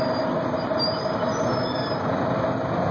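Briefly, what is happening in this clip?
City transit bus driving past close by and pulling along the curb, engine and road noise steady.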